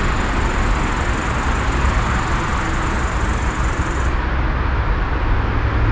under viadukt Vodole, Slovenia - cicada with traffic noise